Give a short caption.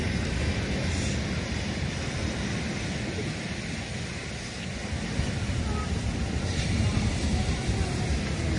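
Steady rush of surf and wind, with the low voices of people murmuring nearby now and then.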